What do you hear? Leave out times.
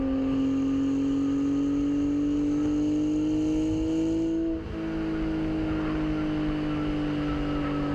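2017 Acura NSX's twin-turbo V6 running through a PRIDE valved exhaust with catted downpipes, heard close to the exhaust tips while the car drives along, its note slowly drifting in pitch.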